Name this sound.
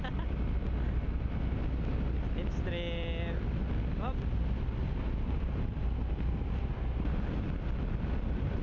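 wind noise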